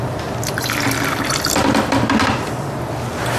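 Brown rice vinegar spooned into a food processor bowl, with a few short drips and clicks around one and a half seconds in.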